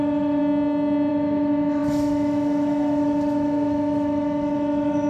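MEMU electric train's horn sounding one long, steady blast, a single pitched tone that cuts off near the end.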